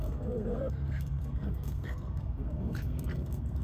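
Small dogs wrestling in play, giving a few short soft whines, about half a second in and again near three seconds, with some light clicks, over steady low background noise.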